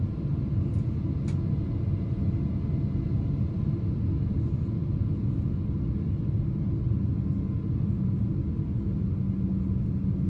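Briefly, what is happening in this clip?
Steady cabin rumble of a Boeing 777-200ER on approach, its Rolls-Royce Trent 800 engines and the rushing airflow heard through the fuselage by the wing.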